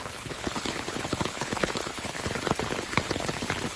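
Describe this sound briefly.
Thunderstorm rain falling steadily on shallow lake water, a dense patter of countless drops.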